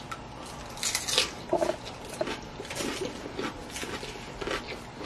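Close-miked chewing of a mouthful of crisp lettuce salad: irregular wet crunches and crackles, a few louder bites early on and around one and a half seconds in.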